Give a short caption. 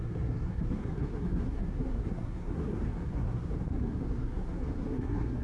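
BMW S1000XR inline-four motorcycle engine running steadily at road speed, with wind rushing over the microphone.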